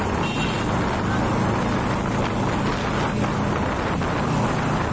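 Wind rushing over the microphone while riding a sport motorcycle, with the bike's engine running steadily underneath.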